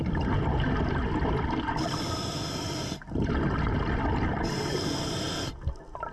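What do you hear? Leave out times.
Scuba diver breathing through an Atomic regulator underwater.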